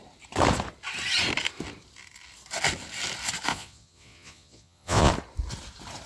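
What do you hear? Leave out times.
Rustling, crinkling handling noise, broken by three sharp knocks.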